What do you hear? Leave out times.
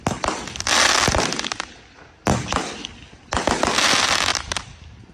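Aerial fireworks bursting overhead.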